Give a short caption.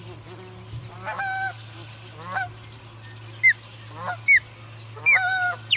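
Wild birds calling outdoors.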